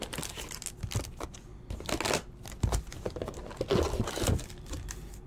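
Foil-wrapped trading card packs and cards crinkling and rustling as they are handled, in irregular bursts with small clicks, loudest about two and three and a half seconds in.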